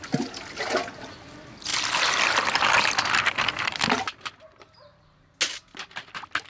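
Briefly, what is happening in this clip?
Water poured from a jug splashes over a bowl of sea snails as they are washed by hand.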